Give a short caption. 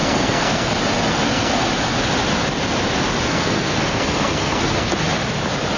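Waterfall and river rapids rushing, a loud steady noise.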